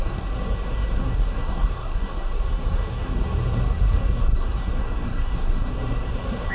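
Interior cabin noise of a Toyota HiAce van driving: a steady low road-and-engine rumble, with one short high beep near the end.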